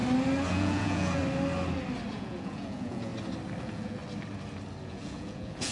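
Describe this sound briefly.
Side-loader garbage truck's diesel engine revving up and down as its hydraulic arm lifts and tips wheelie bins.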